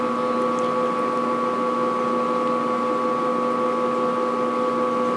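Steady background hum: a few held tones over a soft even hiss, with nothing else happening.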